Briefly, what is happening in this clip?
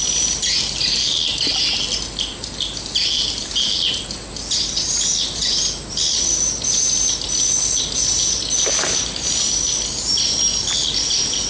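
Insect and bird chorus.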